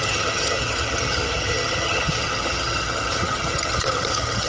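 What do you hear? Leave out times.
Plastic wrapping and a cardboard shoebox crinkling and rustling as a cat noses into them.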